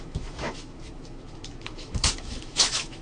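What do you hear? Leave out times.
A cardboard trading card box being handled and opened.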